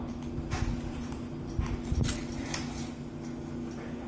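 Small folded paper note being unfolded by hand, with faint rustles and clicks, and one sharp thump a little past halfway, over a steady low hum.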